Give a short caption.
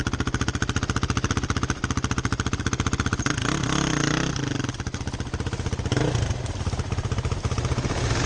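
Single-cylinder dual-sport motorcycle engines running off-road: a Kawasaki KLR650 running close by while a Honda CRF450X ahead works its way up rough ground.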